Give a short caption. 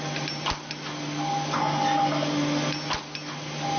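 High-speed roll-type welded wire mesh machine running: a steady hum under a repeating work cycle.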